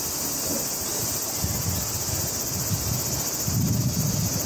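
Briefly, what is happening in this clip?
Jungle crow (Corvus macrorhynchos) cawing in two runs.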